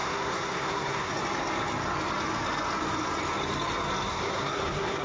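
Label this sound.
crusher machine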